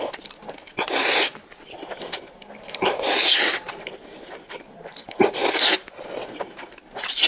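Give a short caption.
Close-up eating sounds.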